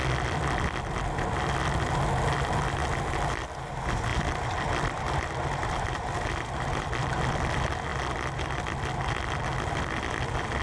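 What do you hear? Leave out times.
Steady rush of wind and road noise from a bicycle road race under way, with a heavy low rumble.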